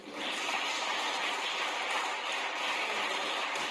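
Many people in a parliamentary chamber applauding: a dense, steady clatter of hands that swells up in the first half-second, following the end of a speech.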